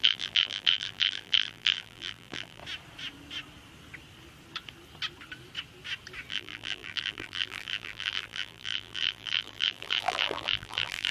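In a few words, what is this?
animal calls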